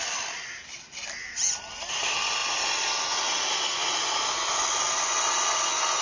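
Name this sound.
model tractor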